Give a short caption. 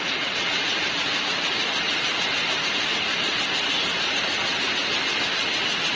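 Air-jet towel looms running at speed in a weaving shed: a loud, steady, fast clatter of the looms' beating, with a strong hiss over it.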